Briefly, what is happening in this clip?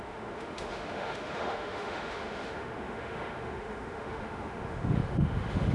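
Wind buffeting the camera microphone in low, rumbling gusts that come and go in several bouts.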